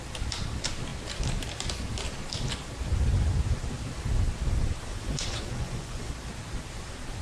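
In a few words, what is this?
computer keyboard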